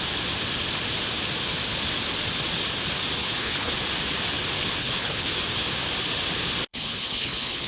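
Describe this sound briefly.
Mountain stream and small waterfall rushing over rocks.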